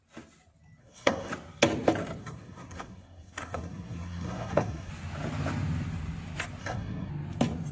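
Hands pulling an old petrol filter and its rubber fuel hose loose in a car's engine bay: several sharp clicks and knocks of metal and plastic, over a steady low hum and hiss that start about a second in.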